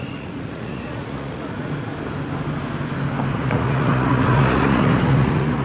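A motor vehicle passing by, its engine hum growing louder to a peak about five seconds in, then fading.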